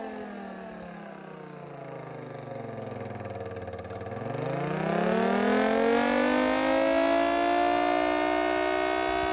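Miniature 3D-printed Thunderbolt-style dual-tone siren, its rotors spun by a 775 DC motor, winding down in pitch, then spinning back up about halfway through into a steady two-tone wail. Its pitch starts to fall again just before the end.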